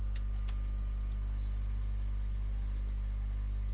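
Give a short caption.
Computer keyboard keystrokes, about a dozen sharp clicks in small irregular clusters, over a steady low hum.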